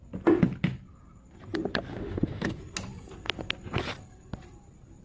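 Handling noises: a string of small sharp clicks and knocks with some rustling, as objects are moved and set down, then quieter near the end.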